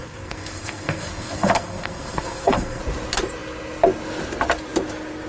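Scattered light clicks and knocks of handling, with a small dehumidifier's fan humming faintly and steadily from about three seconds in.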